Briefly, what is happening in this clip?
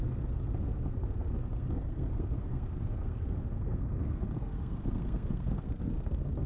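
Mercury Optimax 200 HP two-stroke outboard idling under a steady low rumble of wind on the microphone.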